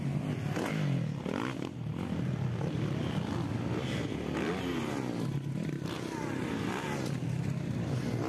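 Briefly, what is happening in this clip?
Several motocross bikes' engines revving up and down as they race around the dirt track, their pitches rising and falling over one another without a break.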